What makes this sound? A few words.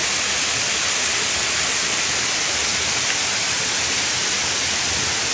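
waterfall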